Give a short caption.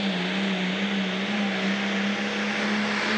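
International super stock pulling tractor's engine running flat out under load as it drags the weight sled: a loud, steady engine note that wavers slightly in pitch.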